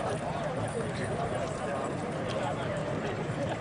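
Indistinct chatter of many people talking at once, with no single clear voice and no pauses.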